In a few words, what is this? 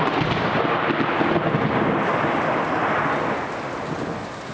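thunder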